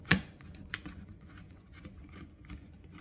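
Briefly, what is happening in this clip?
Allen key tightening the screws on an electric scooter's handlebar display unit, with scattered light clicks and ticks from the key and the handled housing.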